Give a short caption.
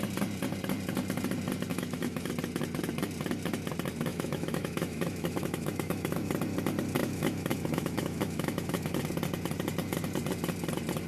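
1974 Kawasaki H1 500's air-cooled two-stroke triple running steadily while the bike stands still, a rapid, even crackle from its three cylinders.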